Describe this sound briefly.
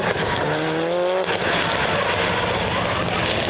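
Mitsubishi Lancer Evolution rally car's turbocharged four-cylinder engine being revved hard and backed off over and over as the four-wheel-drive car drifts, its note climbing and falling repeatedly.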